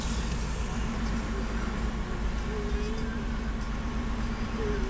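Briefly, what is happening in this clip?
Car driving along a city road, heard from inside the cabin: a steady low rumble of engine and tyres.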